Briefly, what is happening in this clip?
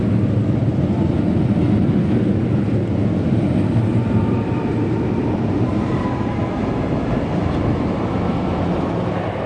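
Fertagus series 3500 double-deck electric multiple unit pulling out and accelerating past: its traction motors' whine rises steadily in pitch, and the wheel-on-rail rumble grows louder as the carriages go by.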